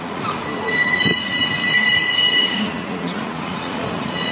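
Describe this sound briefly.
Steel wheels of a CP Rail caboose and diesel shunter squealing against the rails as the train rounds a curve at low speed.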